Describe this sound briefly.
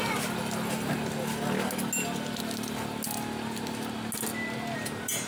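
A steady low engine hum from a nearby vehicle.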